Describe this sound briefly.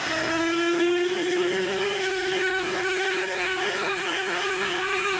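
CNC spindle with a 10 mm insert face mill spinning up.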